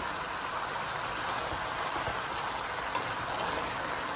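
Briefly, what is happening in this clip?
Steady sizzle of a curry frying in a pan under a heap of raw spinach.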